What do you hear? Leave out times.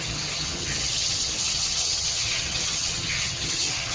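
Food hissing and sizzling in a pot on a lit gas burner.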